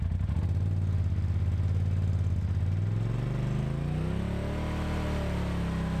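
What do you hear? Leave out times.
Polaris RZR Turbo side-by-side engine revving up and held at high revs under load as the stuck machine is driven out of a deep mud rut.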